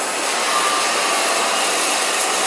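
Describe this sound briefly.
Arc welding on a steel beam fitting, a steady noisy sizzle, over continuous steel-shop machinery noise with faint steady whining tones.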